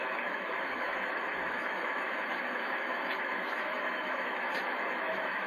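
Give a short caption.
Steady, even hiss of recording noise, like static from a low-quality camera microphone, with a few faint soft knocks.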